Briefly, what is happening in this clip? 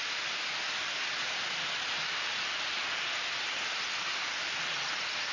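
HO-scale model trains running on the layout's track, a steady even rushing noise of metal wheels rolling on the rails.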